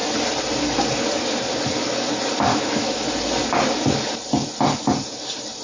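Beaten eggs sizzling in a non-stick frying pan while a wooden spatula stirs and breaks them up, knocking sharply against the pan about seven times, mostly in the second half. The sizzling fades about halfway through.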